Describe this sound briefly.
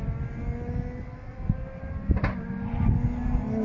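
Lada VFTS rally car's four-cylinder engine revving hard out of sight.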